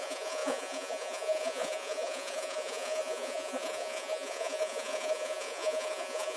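Homemade bee vacuum's motor running steadily: a constant whine over an airy rush of suction.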